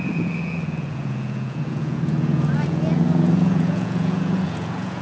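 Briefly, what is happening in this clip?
Road traffic.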